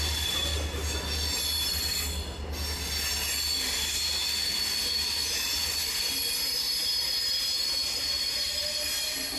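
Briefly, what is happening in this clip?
Double-deck passenger train with an ME diesel locomotive moving through the station, its wheels squealing loud and high-pitched on the rails.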